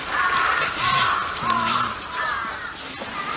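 A bird calling over and over: about five short, arching calls in quick succession over outdoor background noise.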